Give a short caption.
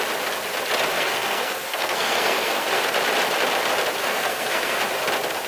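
Steady rain falling on the roof and windshield of a 1974 Plymouth Valiant, heard from inside the car's cabin, swelling and easing in intensity.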